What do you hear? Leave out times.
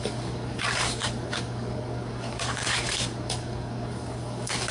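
Tarot cards handled on a wooden table: scattered short slides and light taps of card stock, in several small clusters, over a steady low hum.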